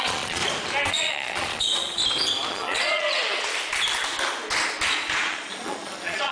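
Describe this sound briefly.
Basketball game on a wooden gym floor: the ball bouncing as it is dribbled, sneakers squeaking, and players' voices calling out, all echoing in a large gym hall.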